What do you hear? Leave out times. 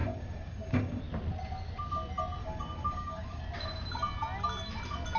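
Goats bleating.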